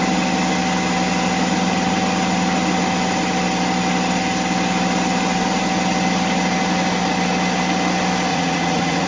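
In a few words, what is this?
washing machine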